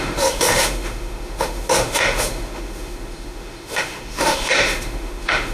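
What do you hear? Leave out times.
Kitchen knife cutting onion and tomato on a cutting board.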